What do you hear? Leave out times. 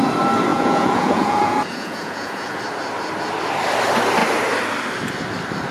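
Tram passing close on curved track: a rolling rumble that grows louder.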